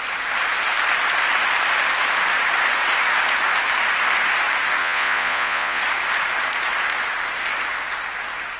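Audience applauding, swelling up at the start, holding steady, then dying away near the end.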